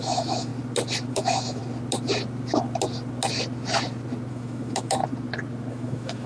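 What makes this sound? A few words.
computer mouse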